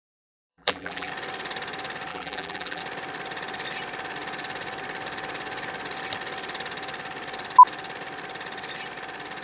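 Old-film countdown effect: after a click about a second in, a steady, faint film-projector running noise with a low hum, and one short, loud beep about eight seconds in marking the countdown.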